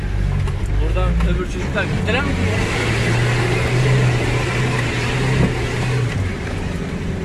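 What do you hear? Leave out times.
Toyota Land Cruiser engine running under load, heard from inside the cab.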